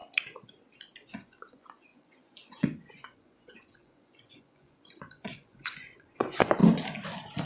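A child chewing and eating rice by hand close to a clip-on microphone: scattered soft mouth clicks and smacks. Near the end there is a louder, busier stretch of sound lasting about a second and a half.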